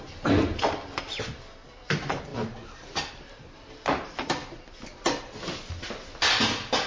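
Metal-on-metal clinks and knocks from a motorcycle's steel front axle being slid through the wheel hub and handled, in an irregular string of sharp taps with a longer rattle near the end.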